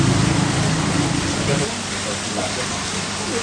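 Steady rush of water from a small fountain, with faint voices in the background.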